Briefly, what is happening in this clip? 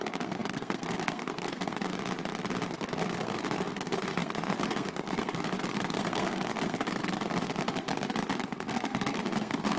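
Dense, continuous barrage of aerial firework shells bursting and crackling, one report running into the next with no pause, picked up by an iPhone 4's built-in microphone.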